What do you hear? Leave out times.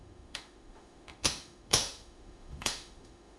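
Magnetic wooden building blocks clicking sharply as they snap together, one after another at uneven spacing.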